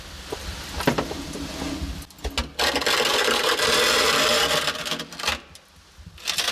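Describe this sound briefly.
Metal baking tray clattering and scraping as it is pushed into a brick wood-fired oven.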